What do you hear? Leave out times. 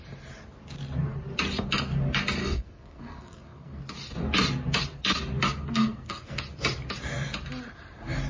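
Close-miked eating sounds: chewing and mouth noises of someone eating spicy cheesy Maggi noodles, with irregular clicks and scrapes of metal chopsticks against a steel tray.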